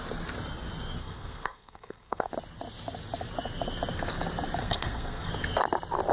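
Rain dripping and pattering in an even hiss, broken by a sharp click about one and a half seconds in, then scattered small ticks and a few louder knocks near the end.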